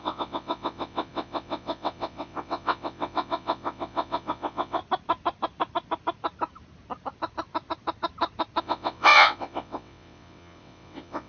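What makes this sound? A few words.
chicken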